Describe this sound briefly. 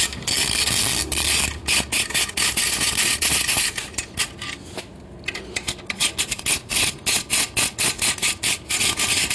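Ratchet driving a 5 mm Allen hex bit on a motorcycle exhaust bolt.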